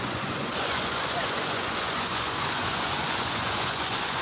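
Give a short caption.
Steady rush of water spilling over a low concrete weir and running through the shallows below it.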